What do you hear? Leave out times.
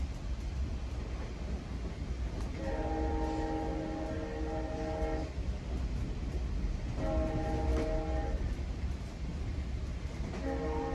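GO Transit commuter train's horn sounding the grade-crossing signal, two long blasts, a short one and a long one, each a chord of several tones. Under it the train runs on the rails with a steady rumble.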